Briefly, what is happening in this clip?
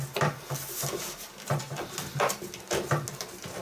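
A hand screwdriver driving screws into the wooden roof panel of a wooden cabinet, making a run of short, irregular creaks, clicks and knocks.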